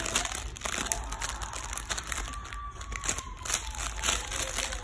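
Soft crinkling and rustling with scattered small clicks, as a small dog holds and mouths a plush toy.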